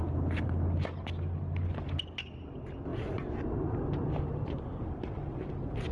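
Tennis balls struck by racquets and bouncing on a hard court during a rally: a series of sharp pops about a second apart, the loudest about half a second in.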